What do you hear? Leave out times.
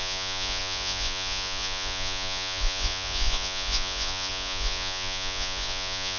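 Okonomiyaki batter of shredded cabbage, shrimp and rock scallop frying in a hot pan: a steady sizzle with many small crackling pops.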